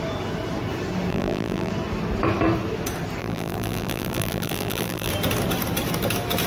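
A utensil stirring in a bowl of thick spicy mayonnaise dressing. There is one clink against the bowl about two and a half seconds in, then rapid, irregular clicking and scraping as the sauce is mixed.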